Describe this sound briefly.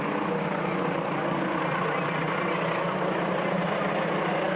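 A pack of racing pickup trucks running at speed around a short oval track, many engines heard together in a loud, steady drone with their notes slowly rising and falling as the trucks pass.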